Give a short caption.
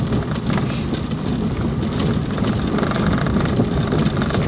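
Car driving on a rough, potholed dirt road, heard from inside the cabin.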